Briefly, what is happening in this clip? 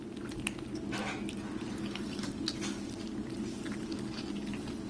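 British Shorthair kittens eating: small irregular chewing clicks and smacks over a steady low hum.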